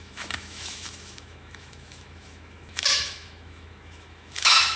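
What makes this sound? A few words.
dog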